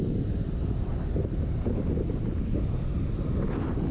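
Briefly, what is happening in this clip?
Sport motorcycle riding at speed, heavy wind rushing over the bike-mounted microphone with the engine's steady tone underneath.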